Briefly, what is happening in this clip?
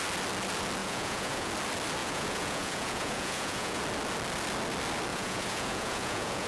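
Steady rushing wind noise over the onboard camera microphone of an RC model plane in flight, with a faint steady hum from its motor and propeller underneath.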